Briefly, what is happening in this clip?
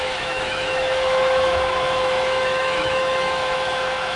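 Large arena crowd roaring, a steady wash of noise.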